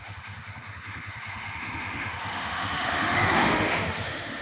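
A car passing close by on asphalt: engine and tyre noise swell to a peak about three and a half seconds in, then fade, over a steady low rumble.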